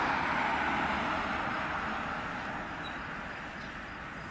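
Jet engines of an Airbus A330-300 at takeoff thrust just after liftoff: a steady roar that slowly fades as the airliner climbs away.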